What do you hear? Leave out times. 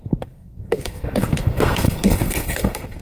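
Two dead branches used as drumsticks, beaten on a tree trunk and stump.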